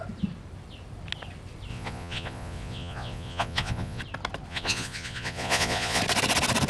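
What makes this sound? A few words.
chickens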